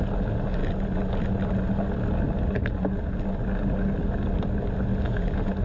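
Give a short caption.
Steady loud rumble of a gravel bike being ridden, tyre and wind noise on the microphone, with a constant low hum under it.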